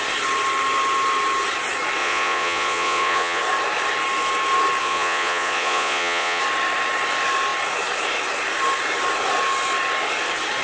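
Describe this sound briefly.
A hand-held hair dryer runs steadily on its low setting with its diffuser removed, blowing air into the hair. It is a steady rush of air with a constant, thin motor whine.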